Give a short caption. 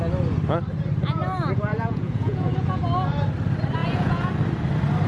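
Close-range street traffic of small motorcycles and motorcycle-sidecar tricycles: engines running and pulling away in a continuous drone. Voices can be heard in the background.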